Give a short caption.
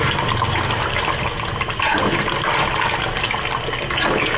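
Chicken korma bubbling and sizzling in a metal pot while a metal spoon stirs it, with scattered light clicks and scrapes of the spoon against the pot. The curry is being fried down with its oil risen to the top.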